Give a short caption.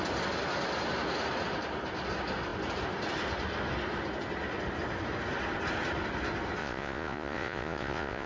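Nitro's Bolliger & Mabillard hyper coaster train climbing the chain lift hill: the lift chain running under the train with a steady mechanical clatter of clicks.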